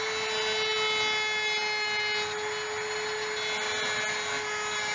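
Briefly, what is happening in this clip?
Small corded rotary tool running at a steady high whine while its 2.5 mm ball-nose carbide burr grinds away a broken high-speed steel spiral tap stuck in a threaded hole, with scratchy grinding noise over the motor's tone. The burr is breaking chunks off the tap as it cuts.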